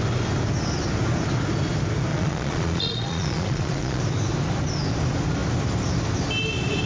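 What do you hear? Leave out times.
Dense motorbike traffic on a city street: a steady mix of small engines running and passing by.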